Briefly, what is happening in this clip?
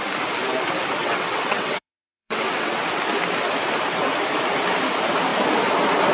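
Steady rushing background noise of the outdoors.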